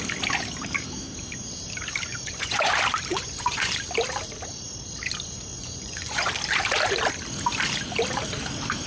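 Water splashing and trickling as a bather scoops it up with her hands and lets it run back over her skin into the pond. It comes in a few separate spells.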